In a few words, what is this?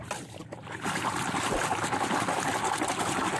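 splashing water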